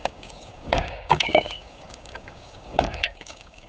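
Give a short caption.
Double-bit cruiser axe chopping into the trunk of a dead arbutus (madrone), whose wood is very hard.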